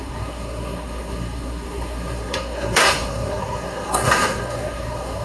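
A train running, heard from inside the car as a steady low rumble. A single sharp knock comes about two and a half seconds in, followed about a second later by a shorter, fainter clatter.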